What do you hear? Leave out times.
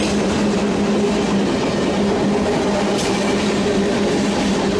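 A loaded mixed freight train's cars rolling past at close range: boxcars, a centerbeam flatcar, gondolas and tank cars, with steady wheel-on-rail noise and a sustained low hum.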